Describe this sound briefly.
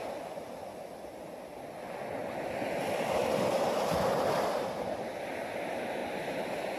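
Small surf breaking and washing up a sandy beach.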